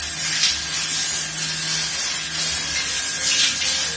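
Steady hiss of water spraying from the handheld shower head of an electric instant water heater.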